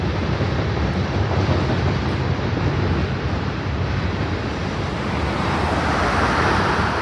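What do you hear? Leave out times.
Steady rumble of a manifest freight train's cars rolling along the track, with road cars swelling past a few times.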